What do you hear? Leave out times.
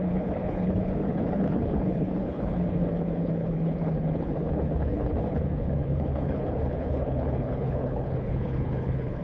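Motor vehicle traffic running steadily: a low engine hum that drifts slowly in pitch over a constant road rumble.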